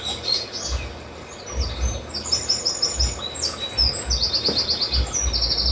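A small songbird singing: scattered high chirps, then rapid trills of quickly repeated high notes that grow louder toward the end.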